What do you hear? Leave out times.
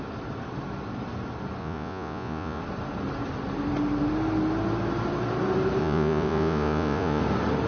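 Isuzu Elf NKR71 truck's four-cylinder diesel engine heard from inside the cab while driving.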